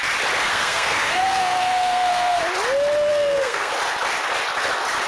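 A crowd applauding steadily. About a third of the way in, two long held notes sound over the clapping, the second one lower and sliding up.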